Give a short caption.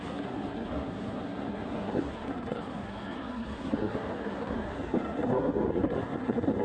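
6 HP Tohatsu outboard motor running steadily under way, with water splashing against the hull and wind on the microphone.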